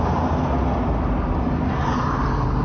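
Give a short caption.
Mazda Miata driving with the top down: its four-cylinder engine runs at a steady note under wind and road noise in the open cockpit.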